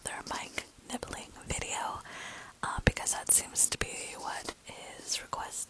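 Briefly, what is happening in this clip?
Close mouth sounds right on a small inline cable microphone: lips and teeth nibbling at it, giving many small wet clicks, with breathy whispering.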